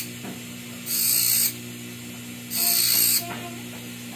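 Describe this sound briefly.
Bench grinder motor running steadily while small steel tari (gamecock spur) blades are pressed against the spinning wheel.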